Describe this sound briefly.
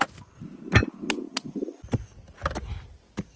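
Short-handled hoe striking and scraping hard dirt while digging a small hole: a dozen or so sharp knocks at irregular intervals.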